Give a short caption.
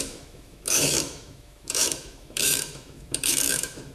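Hand ratchet clicking in a run of short back-and-forth strokes as a nut is turned off a bolt.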